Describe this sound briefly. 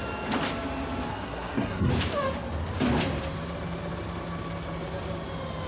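City of Los Angeles automated side-loader garbage truck collecting curbside bins.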